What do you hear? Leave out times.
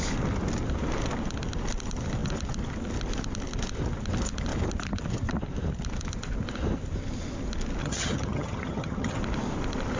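Wind buffeting the action camera's microphone as a mountain bike rolls down a loose gravel and rock track, with a steady rumble from the tyres and frequent short clicks and rattles from stones and the bike.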